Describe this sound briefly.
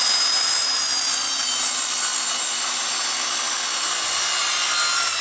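Circular saw cutting through a wooden board.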